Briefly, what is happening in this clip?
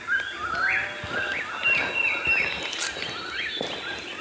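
Wild birds singing, one repeating a short rising phrase over and over.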